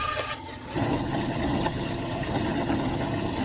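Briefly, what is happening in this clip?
Light knocks of wooden pieces being handled on a workbench.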